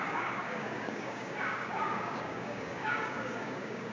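A dog barking: three short barks about a second and a half apart, over the murmur of a crowd of voices.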